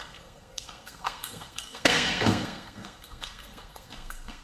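Fingers tearing apart a sauce-coated braised sea cucumber, making small wet clicks and squelches. A louder wet noise comes about two seconds in and lasts about half a second.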